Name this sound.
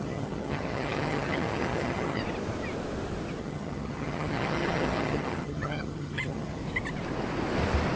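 ocean waves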